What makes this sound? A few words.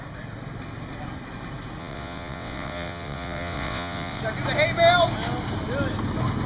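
spectator voice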